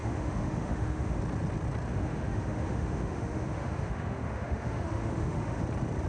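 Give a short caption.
Small engine of a motorized chopper bicycle, fitted with a fibre-packed muffler, running steadily while the bike cruises along, mixed with heavy wind rumble on the handlebar-mounted camera's microphone.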